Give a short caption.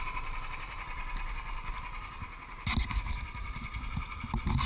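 Small off-road go-kart buggy engine running, muffled, as the kart rolls slowly to a halt.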